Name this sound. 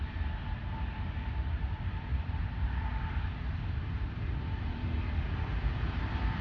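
jet airliner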